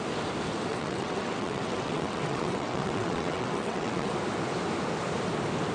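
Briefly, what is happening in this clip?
Rough Mediterranean surf breaking onto a rocky shore: a steady, unbroken rush of breaking waves and foam, with no gap between one breaker and the next.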